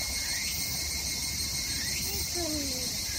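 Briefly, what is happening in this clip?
Steady high-pitched insect chorus, with a few short calls falling in pitch over it.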